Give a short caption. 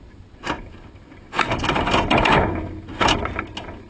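Blue jay landing on a wire-mesh peanut feeder right at the microphone.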